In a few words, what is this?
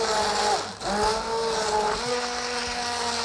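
immersion blender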